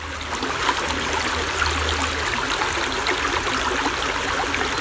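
Shallow brook running over a stony bed: a steady babble of flowing water.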